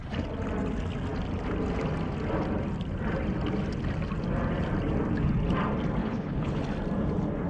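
Choppy water splashing and lapping against a moving kayak's hull, mixed with wind on the microphone, as a steady rushing noise.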